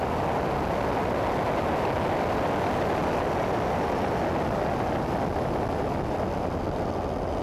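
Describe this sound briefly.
Pitts S-1S aerobatic biplane's engine and propeller running, heard close up from a wing-mounted camera, with a steady low drone.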